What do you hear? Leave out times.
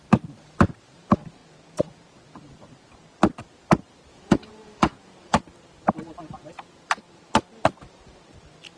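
Axe chopping jarrah firewood.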